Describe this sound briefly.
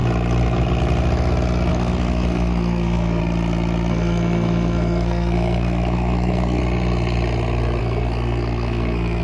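Diesel tractor engines labouring under heavy load in a tug-of-war, with the Sonalika DI 35 and New Holland 3630 chained together and pulling against each other.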